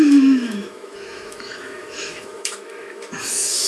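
A person's voice giving a loud groan that falls in pitch over the first second, followed by quieter breathing with a couple of faint clicks.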